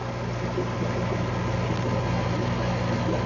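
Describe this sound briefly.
Steady hum of an aquarium air pump driving a sponge filter, with the fizz of air bubbles rising through the tank water and a couple of faint clicks.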